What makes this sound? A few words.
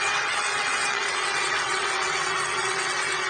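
electric sander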